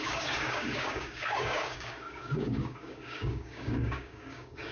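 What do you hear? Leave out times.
Bathwater sloshing and splashing in a tub as a person shifts and rises to a squat.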